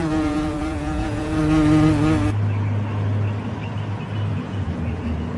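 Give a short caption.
A flying insect buzzing close by: a steady drone whose pitch wavers slightly.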